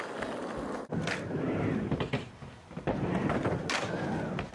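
Skateboard wheels rolling on concrete and ramp surfaces, broken by several sharp clacks of the board hitting the ground (pops and landings).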